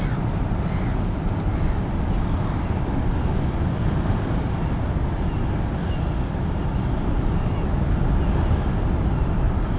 Crewe St, Seahouses, UK - Starling flocking soundscape ...
Starling flocking soundscape ... lavalier mics clipped to sandwich box ... starlings start arriving in numbers 13:30 + ... lots of mimicry ... clicks ... creaks ... squeaks ... bird calls from herring gull ... redshank ... oystercatcher ... lesser black-backed gull ... lots of background noise ... some wind blast ...